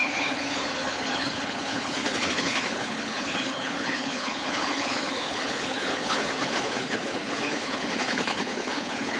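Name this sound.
freight train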